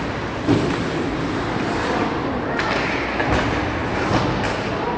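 Ice hockey game sounds in a rink: a steady wash of skates and arena noise broken by about five sharp knocks of sticks and puck.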